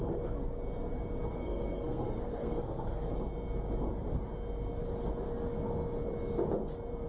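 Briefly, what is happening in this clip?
Interior running noise of a CSR electric multiple unit: a steady rumble of wheels on rail with a constant electric whine.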